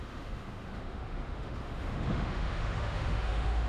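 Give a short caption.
Street traffic heard from a moving bicycle, over a steady low wind rumble on the camera's microphone.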